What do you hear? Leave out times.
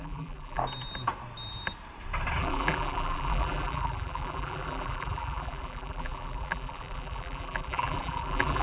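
Motorcycle riding through town streets, its engine running under a steady rumble of road and wind noise on the camera's microphone.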